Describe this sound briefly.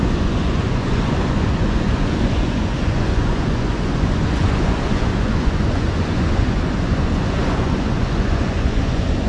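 Steady rushing of a high, fast river with water pouring from a dam spillway, a constant noisy wash with no pitch.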